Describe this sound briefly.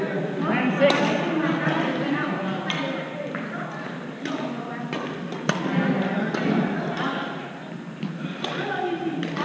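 Scattered sharp clicks of badminton rackets striking shuttlecocks, some close and some farther off, over a steady hubbub of voices echoing in a large gym hall.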